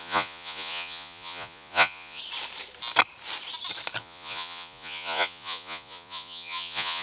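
Digging in stony forest soil: irregular sharp crunches and knocks, about one or two a second, with a few faint short tones between them.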